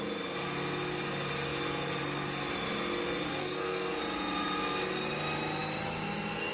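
The FV434 armoured vehicle's Rolls-Royce K60 two-stroke multi-fuel diesel engine running loud and steady with the vehicle standing still, its pitch creeping up slightly.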